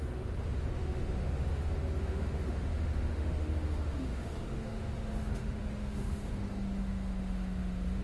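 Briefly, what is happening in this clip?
Transbus Trident double-decker bus heard from inside the lower deck, diesel engine and ZF automatic gearbox pulling with a deep rumble and a droning note.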